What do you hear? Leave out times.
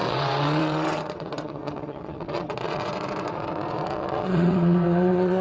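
Car engine accelerating hard. Its pitch climbs, drops at a gear change and climbs again.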